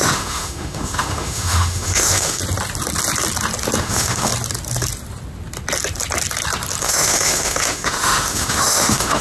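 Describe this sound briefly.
Loose dirt and rock chips rattling and scraping in a hand-held sifting screen as it is shaken, in spells with a couple of brief pauses.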